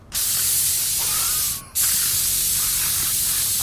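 Disinfectant being sprayed: long, steady hissing bursts with two short breaks, one about a third of a second in and one just before the two-second mark.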